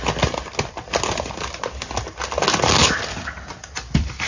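Paper sticker sheet crinkling and rustling as a sticker is peeled off its backing, with a louder crackle about three seconds in.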